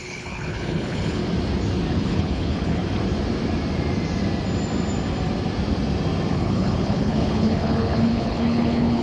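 Electric locomotive starting away with its train: a steady rumble that builds over the first second, with a low hum rising in pitch near the end.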